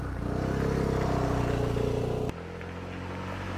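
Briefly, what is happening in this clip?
Honda SH150i scooter's single-cylinder four-stroke engine riding toward and past, its note rising and falling with the throttle and growing louder as it nears.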